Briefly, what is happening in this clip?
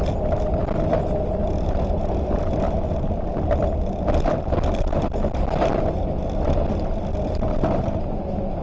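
Volvo 8900LE city bus driving, with a steady engine and drivetrain rumble and a steady whine. Sharp rattles and knocks come again and again throughout, as from fittings shaking over bumps.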